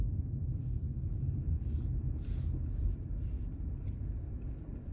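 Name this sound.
car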